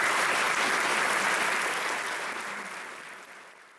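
Audience applauding, a steady clatter of many hands that dies away over the last second or two.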